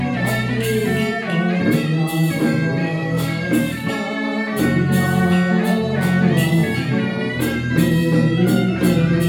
Qingshui District, Taichung - funeral ceremony
Traditional funeral ceremony in Taiwan, Sony PCM d50 + Soundman OKM II